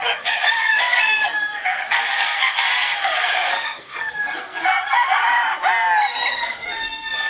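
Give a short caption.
Several gamecocks crowing, one crow overlapping the next at different pitches.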